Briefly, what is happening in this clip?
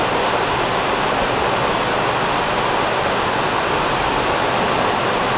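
Steady, even hiss of background noise with no distinct game sounds or other events.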